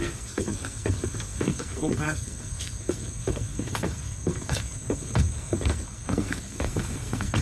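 Footsteps of two people coming down steep wooden stairs, an uneven run of hollow knocks on the boards that gets louder as they near the bottom.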